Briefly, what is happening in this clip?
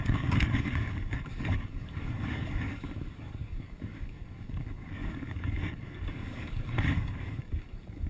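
Stand-up paddleboard paddle strokes through the water, with splashing and water lapping around the board.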